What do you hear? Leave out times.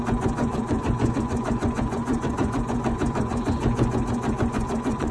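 Bernina 790 sewing and embroidery machine stitching out an embroidery design in the hoop: a steady, rapid run of even needle strokes over a constant motor hum, with no change in pace.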